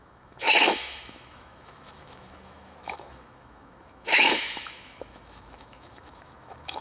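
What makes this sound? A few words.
coffee slurp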